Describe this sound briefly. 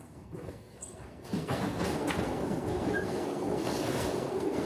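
Korail Line 1 resistance-controlled electric train running on the rails, a rumble with scattered wheel clicks.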